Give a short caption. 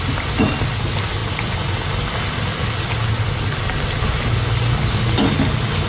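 Karanjis (stuffed pastries) deep-frying in hot oil in a steel pan: a steady sizzle, with a few faint clicks.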